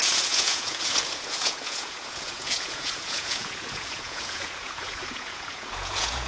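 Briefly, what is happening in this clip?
Bare feet crunching and rustling through dry fallen leaves and grass, a quick run of crackles that thins out as the steps move away.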